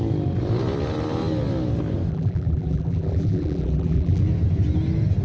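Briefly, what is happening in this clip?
Several motocross dirt bikes idling together on a start line, with throttles blipped now and then.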